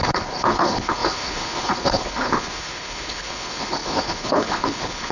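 Irregular clicks and knocks of tools and parts being picked up and set down on a workbench, about half a dozen, the sharpest knock about two seconds in and another about four and a half seconds in.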